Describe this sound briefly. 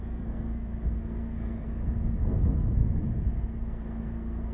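An outboard motor hums steadily, with a constant low drone.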